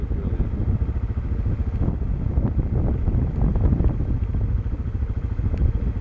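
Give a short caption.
Helicopter engine and rotor running steadily with a rapid low chop.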